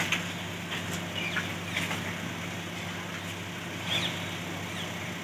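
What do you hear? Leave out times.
Steady low machine hum.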